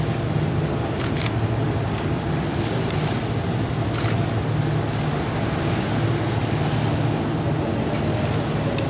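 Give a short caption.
ShinMaywa US-2 flying boat's four turboprop engines and propellers running in a low pass, a steady low propeller hum with no change in loudness.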